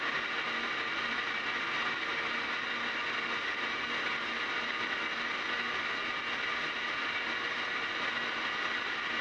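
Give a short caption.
Countertop blender motor running steadily at speed, blending a creamy liquid batter.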